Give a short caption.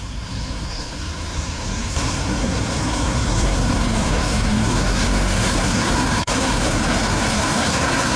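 Jet airliner engines spooling up for takeoff.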